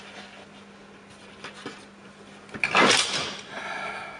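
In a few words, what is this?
cat flap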